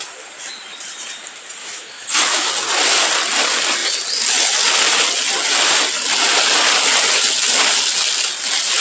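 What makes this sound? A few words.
plastic sheet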